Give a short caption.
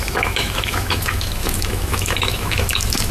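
Close-miked chewing of a mouthful of rice and rajma: many small mouth clicks and chewing noises.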